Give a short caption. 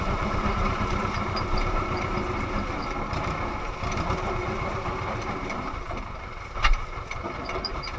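Ursus C-330M tractor's two-cylinder diesel engine running steadily under way, heard from inside the cab.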